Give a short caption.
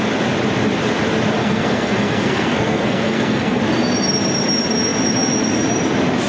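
Indian Railways passenger train coaches rolling along a station platform: a steady, loud rumble of wheels on the rails, with a brief high-pitched wheel squeal late on.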